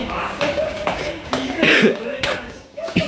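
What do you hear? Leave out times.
A man coughing and making short voice sounds, with a few sharp knocks scattered through.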